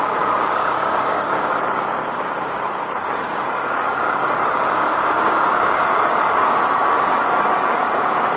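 Honda NT700V motorcycle cruising at road speed: a steady rush of wind over the microphone mixed with engine and road noise. It grows a little louder about three and a half seconds in.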